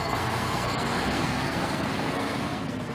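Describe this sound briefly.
MAN TGA 460 truck with its race-truck transporter trailer pulling away and driving past.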